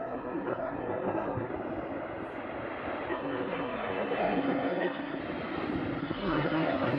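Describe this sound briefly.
Boeing 767's twin jet engines at climb power as it climbs out after take-off and passes overhead, growing steadily louder over the first two thirds and staying loud. A faint whistle falls in pitch as it goes over.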